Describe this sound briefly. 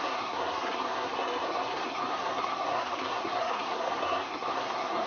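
Hotpoint Ultima WT960 front-loading washing machine on its 1600 rpm separate fast spin, the drum running steadily at high speed with a constant whine. The small load of trousers was not balanced before the spin, and the uploader calls it very unbalanced.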